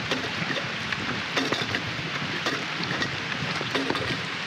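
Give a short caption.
Heavy rain.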